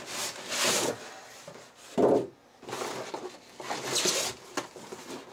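A cardboard box being opened and handled: flaps scraping and rustling in a few short bursts, with one dull thump about two seconds in. Near the end a fabric carry bag rubs against the cardboard as it is pulled from the box.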